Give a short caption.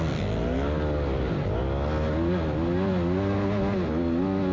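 Motocross bike's engine heard from an onboard camera, its pitch rising and falling again and again as the throttle is opened and closed.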